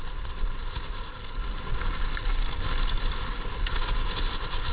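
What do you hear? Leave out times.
Mountain bike coasting fast downhill on a dirt trail: tyres rumbling over the ground and the bike rattling, with a steady high buzz underneath throughout.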